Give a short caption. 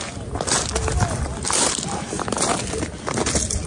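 Footsteps crunching irregularly on loose, rounded river pebbles, a series of sharp clicks and crunches, with faint voices now and then.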